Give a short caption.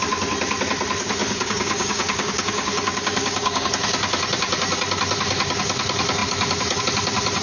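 Kumar piston pump running steadily, driven by an electric motor through a V-belt, with a fast even mechanical clatter. This is the abnormal pump noise being diagnosed, to be traced to the pump's oil, the belt, the on/off valves or the set pressure.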